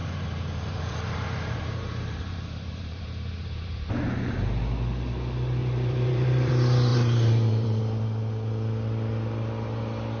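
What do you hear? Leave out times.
Motorcycle engines running hard as bikes ride through a bend past the roadside, one pass after another.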